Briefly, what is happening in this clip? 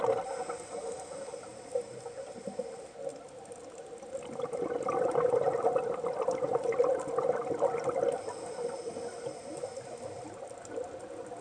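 Scuba regulator breathing underwater: a hiss on each inhale.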